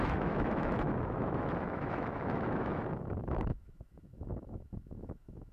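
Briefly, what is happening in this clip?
Loud wind buffeting the microphone of a camera carried through the air in flight.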